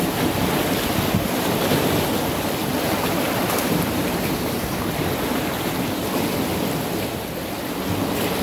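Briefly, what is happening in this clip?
Sea surf washing in around a cluster of coastal boulders: a steady rush of water that swells and ebbs, with wind noise on the microphone.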